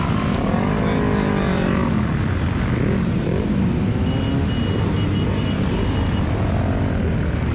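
A stream of motorcycles and scooters riding past in a group, their engines running together in a dense rumble, with engines revving up and down about a half to one and a half seconds in. A high beeping tone sounds on and off in the middle and again near the end.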